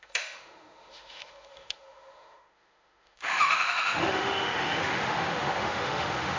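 A Honda CBR650F's inline-four engine with an Akrapovič exhaust, started on the electric starter. Small clicks come first as the ignition is switched on. About three and a half seconds in the engine cranks, catches and settles into a steady idle.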